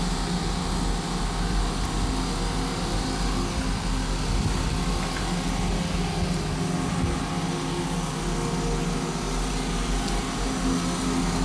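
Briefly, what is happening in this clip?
An engine running steadily, a low, even hum without revving.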